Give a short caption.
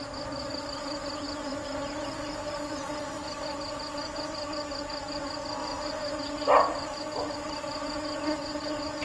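Honeybees buzzing in a steady drone.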